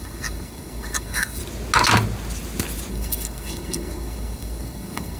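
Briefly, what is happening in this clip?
Small plastic tube and its cap being handled: scattered light clicks and taps.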